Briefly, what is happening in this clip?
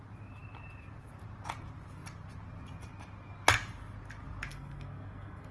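Irregular small clicks and taps from unpacking and handling small plastic toy pieces and their packaging by hand.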